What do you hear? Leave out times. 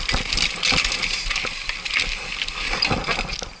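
Trek Superfly mountain bike riding down a rocky dirt trail: tyres rolling and crunching over dirt and stones, with rattles, clicks and knocks from the bike over bumps.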